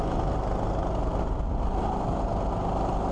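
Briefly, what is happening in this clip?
Go-kart engine running at speed, heard from the driver's seat. Its pitch climbs and falls back several times as the kart accelerates down the straights and slows into the corners.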